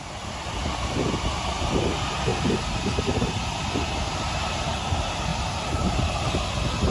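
The turbofan engines of a four-engine military jet transport running, a loud, steady jet roar and hiss that builds over about the first second and then holds.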